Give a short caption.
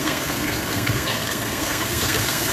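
Steady hiss of a kitchen tap running into an air fryer pot in the sink, mixed with a wok sizzling as vegetables are stir-fried. There are a few light knocks as the fryer basket is handled under the water.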